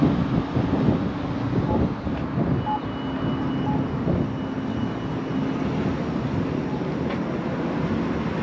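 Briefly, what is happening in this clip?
Road traffic.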